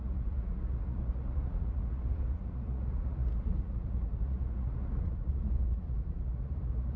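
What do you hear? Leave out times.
Steady low rumble of a car's engine and tyres on the road, heard from inside the cabin while driving.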